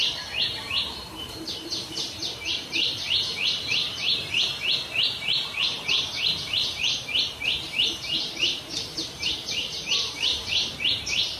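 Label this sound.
chirping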